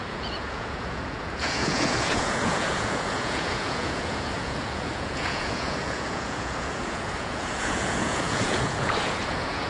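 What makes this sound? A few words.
ocean waves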